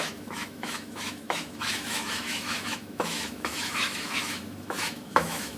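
Wooden spatula stirring and scraping hot, bubbling jaggery-and-ghee syrup around a small nonstick frying pan in quick repeated strokes, with a faint sizzle, as the syrup cooks down and thickens.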